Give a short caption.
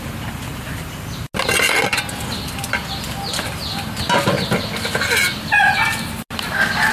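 Chickens clucking in a yard.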